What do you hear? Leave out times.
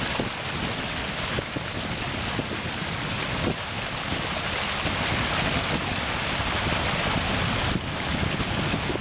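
Small waterfall splashing over mossy sandstone rocks into a shallow stream: a steady rush of falling water that grows gradually louder. Wind buffets the microphone with an uneven low rumble underneath.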